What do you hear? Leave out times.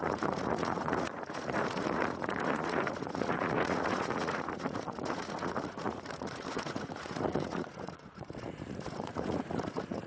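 Mountain bike riding fast over a rough dirt forest trail: a constant clatter of small rattles and knocks from the bike shaking over the ground, with tyre noise and wind on the microphone.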